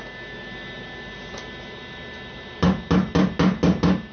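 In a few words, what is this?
hammer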